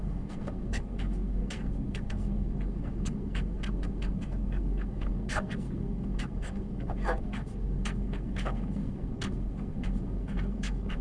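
Pen writing on paper: faint, irregular scratches and small taps of the strokes, over a low steady room hum.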